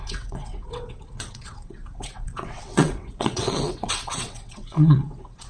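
Close-up eating sounds of a cooked mussel: slurps and lip smacks as it is sucked from the shell, then chewing, in short irregular bursts.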